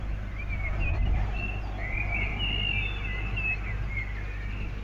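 Small birds chirping and warbling, most busily in the middle, over a steady low rumble, with a short low thump about a second in.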